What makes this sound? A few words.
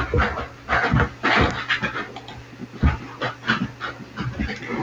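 microphone noise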